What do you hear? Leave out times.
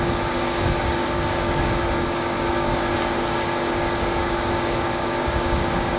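Parked vehicle's engine idling, a steady unchanging hum over a low, uneven rumble.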